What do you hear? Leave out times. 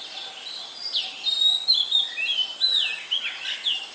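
Oriental magpie robin singing.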